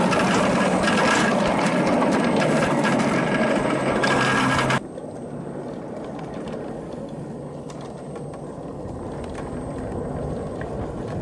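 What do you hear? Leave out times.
Battery-electric 5-inch gauge Whitcomb locomotive running along the rails: a steady electric motor and gear hum over the rumble and clatter of wheels on track, its pitch shifting a few times as the speed changes.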